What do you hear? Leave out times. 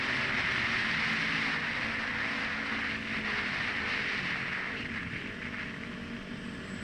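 Yamaha WR250 dirt bike engine under way, its pitch rising and falling as the rider works the throttle.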